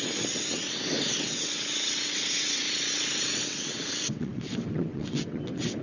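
Sandblaster nozzle blasting abrasive against a sign: a loud, steady hiss of air and grit that cuts off suddenly about four seconds in. It is followed by several short scraping strokes as the rubber stencil mask is worked off the blasted sign.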